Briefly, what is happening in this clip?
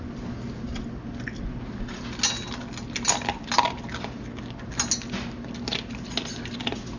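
A small dog eating dry food from a stainless steel bowl: irregular crunching and chewing, with frequent clinks and clatters of food and muzzle against the metal bowl.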